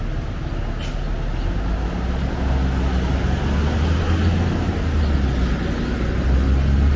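Street traffic with a heavy vehicle's engine rumbling close by, growing louder about one and a half seconds in and then holding steady.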